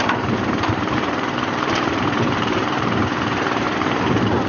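Small engine running steadily, driving a hydraulic rescue cutter whose jaws are at work on a wrecked car's metal, with a few faint clicks from the metal.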